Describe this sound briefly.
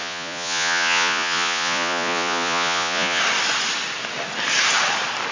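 Ice skate blades carving and scraping the ice in repeated swells of hiss as hockey players work their inside edges.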